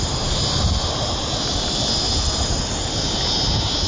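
A steady high-pitched chorus of insects droning without a break, with an uneven low rumble underneath.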